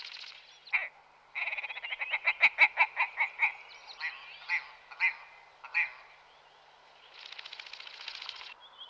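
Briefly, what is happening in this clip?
Willow ptarmigan calling.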